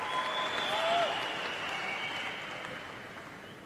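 Audience applause, swelling in the first second or so and then fading away by the end.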